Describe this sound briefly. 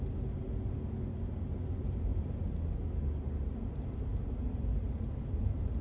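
Car driving on a city boulevard: a steady low rumble of tyres and engine on the road.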